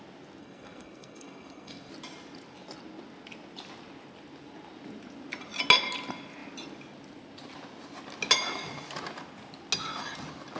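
Metal spoon and fork clinking and scraping against a bowl, with a few sharp ringing clinks in the second half.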